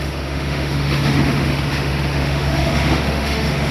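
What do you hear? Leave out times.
Hitachi Zaxis 250LC-6 excavator's diesel engine running steadily while loading, its note shifting a couple of times as the hydraulics take load, with a few sharp knocks mixed in.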